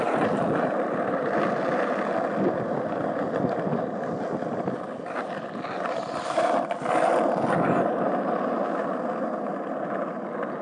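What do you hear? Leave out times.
Skateboard wheels rolling over rough asphalt.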